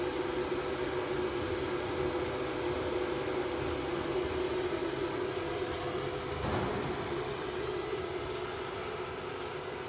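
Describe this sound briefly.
Spindle of a 4-axis CNC router running with a steady whine as its long thin bit cuts a block of polystyrene foam turning on the rotary axis.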